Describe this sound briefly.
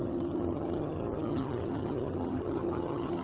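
KTM 450 XCF dirt bike's single-cylinder four-stroke engine running under load as the bike climbs a dirt trail, its pitch rising and falling with the throttle.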